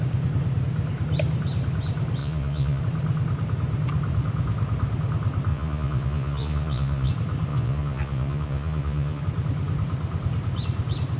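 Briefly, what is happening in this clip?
Outdoor ambience.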